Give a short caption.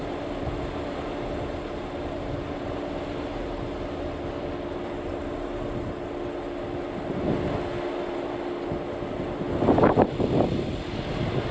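Vehicle driving on a dirt road with a steady engine and tyre drone.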